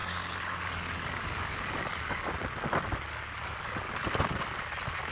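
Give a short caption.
Wind buffeting the phone's microphone on a moving Honda Click 125i scooter, a gusty rushing noise with many sudden peaks, over the scooter's low, steady engine hum.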